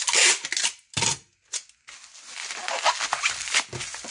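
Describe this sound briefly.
Clear packing tape pulled off the roll and torn in several separate pulls, with bubble wrap crinkling as the wrapped VHS cassette is handled.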